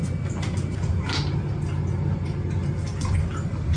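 Plastic treat-dispensing wobble toy nudged by a dog on a tile floor: a few scattered light clicks and taps as the toy rocks and kibble drops onto the tiles, over a steady low hum.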